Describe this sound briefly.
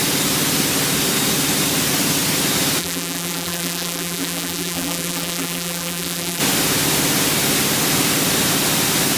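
Steady hiss with a faint, even hum beneath it: a Cessna 172's cabin noise in flight as heard through the headset and radio audio feed between transmissions.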